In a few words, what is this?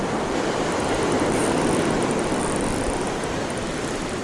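surf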